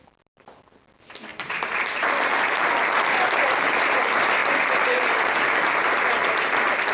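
Audience applauding, starting about a second in after near silence and then holding steady.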